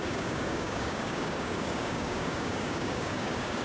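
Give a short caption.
Fast-flowing river rushing over rapids: a steady, even rush of water that holds unchanged.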